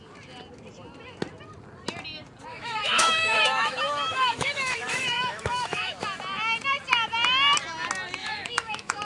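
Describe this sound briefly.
Several high-pitched girls' voices cheering and yelling at once.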